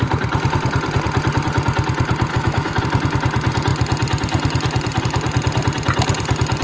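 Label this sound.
motorcycle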